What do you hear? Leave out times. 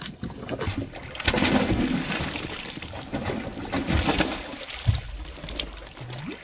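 Water trickling and splashing as a wet cast net is hauled in hand over hand onto a wooden boat.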